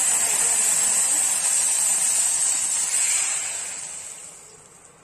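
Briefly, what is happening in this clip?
Hot oil with cumin and asafoetida sizzling loudly as warm water is poured into the pan, a sudden hiss of flashing steam.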